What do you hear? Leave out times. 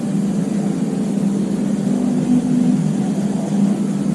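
Steady low hum with an even hiss over it, the constant background of the recording room, with a few faint light ticks scattered through it.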